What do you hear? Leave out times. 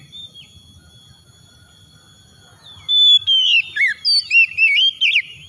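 Oriental magpie-robin singing.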